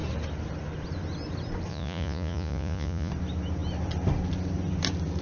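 Outdoor ambience: a steady low rumble with small birds chirping now and then, and two short knocks about three and a half and four and a half seconds in.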